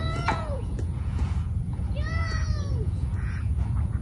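A peacock calling twice, each call a short wail that rises and falls in pitch, about two seconds apart.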